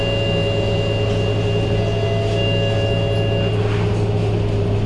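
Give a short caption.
Scania K230UB bus's five-cylinder diesel engine idling, heard from inside the cabin, with a steady low hum.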